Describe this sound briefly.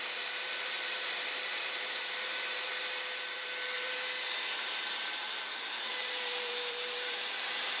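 High-speed rotary carving tool with a conical burr grinding into wood: a steady high motor whine over a rasping grind.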